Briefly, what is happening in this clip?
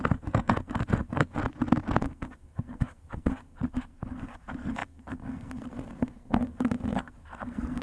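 Scratching and crackling of a thin pointed parting tool drawn through a mannequin head's hair and across its scalp, in quick irregular strokes, over a steady low hum.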